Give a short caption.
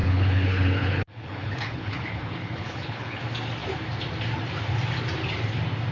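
Ladle stirring rice and chana dal in jaggery water in a large aluminium pot, the liquid swishing, over a steady low hum.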